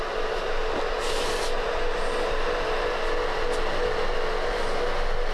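Cooling fans of a rack of Dell PowerEdge servers and network gear running: an even rush of air with a steady hum at one pitch. A brief hiss about a second in.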